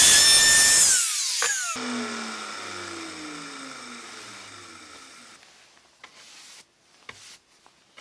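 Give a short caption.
Handheld router with a 3/4-inch straight bit cutting a dado for T-track in plywood.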